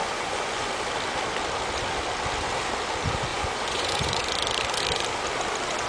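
Steady outdoor hiss of wind on the microphone, with a spinning reel ticking rapidly for about a second and a half near the middle while a fish pulls on the bent rod.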